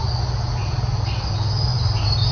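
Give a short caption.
Steady insect chorus, a high pulsing trill, with short chirps now and then and a low steady rumble underneath.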